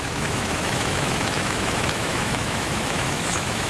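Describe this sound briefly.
A steady, even hiss like rain.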